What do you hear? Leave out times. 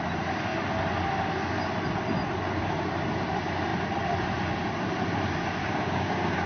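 Heavy diesel earthmoving machinery running continuously under work.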